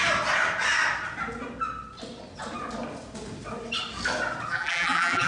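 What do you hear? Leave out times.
A rooster crowing and chickens clucking, loudest in two stretches.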